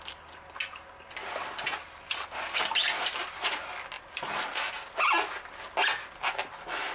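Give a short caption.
Close-miked chewing of chow mein and an egg roll.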